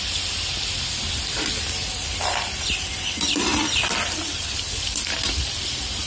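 A long slotted metal spoon scraping and clinking against an aluminium frying pan as fried maida snacks are scooped out of the oil, several scattered clinks with the loudest a little past halfway, over a faint steady hiss.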